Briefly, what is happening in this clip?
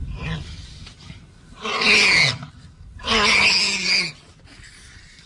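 Lions growling as they maul a warthog, broken by a run of loud cries, which fits the warthog squealing in distress.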